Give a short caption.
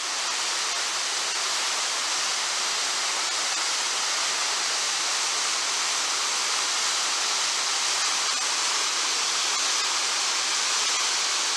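River rapids in high, fast water: a steady, unbroken rush of white water churning over rocks and past a concrete channel wall.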